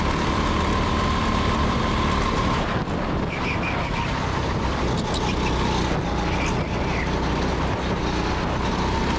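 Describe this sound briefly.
Rental go-kart engine running at racing speed, heard from onboard the kart, its note rising and falling with the throttle through the corners.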